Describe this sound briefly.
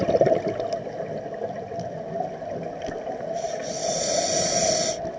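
Scuba diver breathing through a regulator underwater: three louder rushes of exhaled bubbles, with short hisses in between, over a steady low hum.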